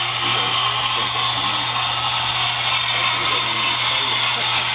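HO scale model steam locomotive and train running on the track, a steady mechanical whirring and clattering, with faint background voices.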